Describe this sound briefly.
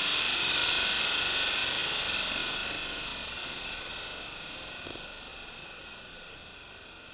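Homemade potassium nitrate and sugar rocket motor firing on a static test stand.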